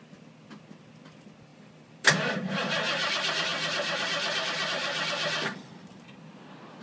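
Starter cranking the 1986 Ford F-250's engine for about three and a half seconds, then stopping abruptly without the engine catching. The truck has sat unused and is hard to start.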